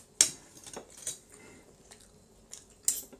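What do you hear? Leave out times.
Metal spoon and fork clinking and scraping against plates during a meal: scattered sharp clinks.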